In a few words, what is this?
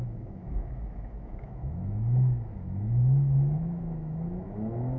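car engine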